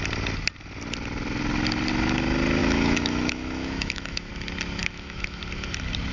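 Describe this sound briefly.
Ducati Hypermotard's L-twin engine under way on the road.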